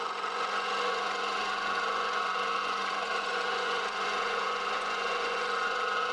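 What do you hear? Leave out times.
Small milling machine running steadily with a many-toned whine.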